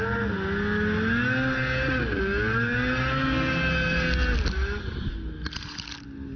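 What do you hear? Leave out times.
Snowmobile engine running under way as the machine crosses snow.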